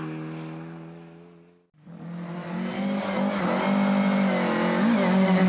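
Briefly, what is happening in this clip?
Rally cars under hard throttle on a tarmac stage, in three separate passes: engines revving up and down through the gears, with tyre squeal. The first is a Lada saloon.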